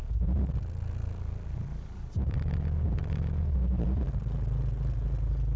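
Four Sony Xplod 12-inch car subwoofers playing loud, deep bass; the bass steps up louder about two seconds in.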